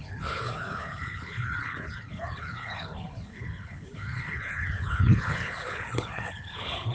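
Several birds calling at once in a steady outdoor chorus, over a low rumble, with a soft low thump about five seconds in.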